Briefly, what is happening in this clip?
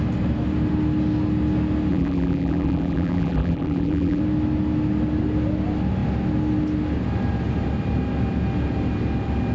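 Cabin noise of an Airbus A350-900 climbing after takeoff: the Rolls-Royce Trent XWB engines and airflow make a steady roar with several held hums.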